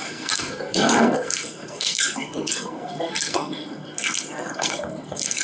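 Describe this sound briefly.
Close-up eating sounds: wet chewing, lip-smacking and sucking as two people eat braised pork leg with their hands, in irregular short smacks. A faint steady low hum runs underneath.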